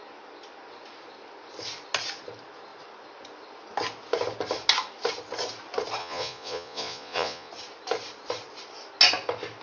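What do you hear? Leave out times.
A wooden spatula scraping and knocking against a nonstick frying pan as an egg and coconut mixture is stirred, in irregular runs of clicks and scrapes.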